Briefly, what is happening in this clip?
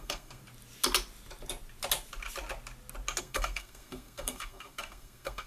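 Typing on a computer keyboard: irregular runs of keystrokes with short pauses in between.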